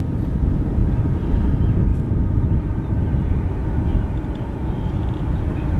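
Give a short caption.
Low, steady rumble of distant vehicles.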